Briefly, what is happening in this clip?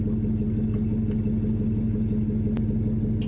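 Pickup truck engine idling steadily close by, with a few light metallic clinks as the trailer's safety chains are handled at the hitch.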